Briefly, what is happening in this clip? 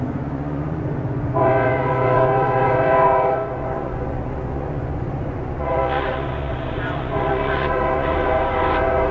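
Diesel locomotive horn on an approaching freight led by an EMD SD40-2, sounding a chord in two long blasts, a short one and a long one: the grade-crossing signal. Under the horn is the low rumble of the SD40-2s and GP38-2 working upgrade. Before the horn, the tail of a passing tank-car train rolls by.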